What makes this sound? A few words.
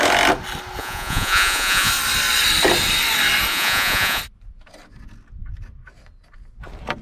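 circular saw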